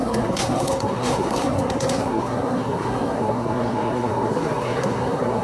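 Steady outdoor background hum and hiss, with a few faint clicks in the first two seconds and one brief high-pitched note near the end.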